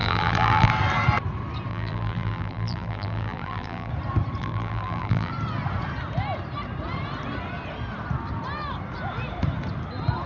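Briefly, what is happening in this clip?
Indoor volleyball play in a large reverberant hall: many short sneaker squeaks on the court, volleyballs being struck and bouncing, and a constant hubbub of player and spectator voices.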